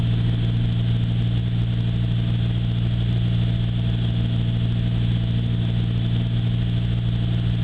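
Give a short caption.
Bellanca Super Viking's six-cylinder piston engine and propeller droning steadily inside the cabin during the climb after takeoff, with a steady rush of air over the airframe.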